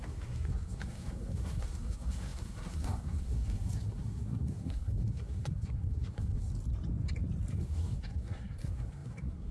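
Sows grazing, with grass tearing and chewing in small irregular clicks, and occasional low grunts, over a steady low rumble.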